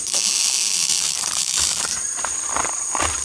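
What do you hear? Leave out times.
Nylon car awning being handled over a roof rack.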